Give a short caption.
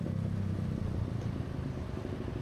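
Suzuki Burgman Street 125 EX scooter's single-cylinder engine running under way.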